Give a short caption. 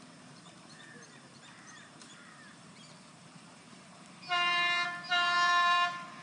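Indian Railways locomotive horn sounded by a train approaching from a distance: two short blasts.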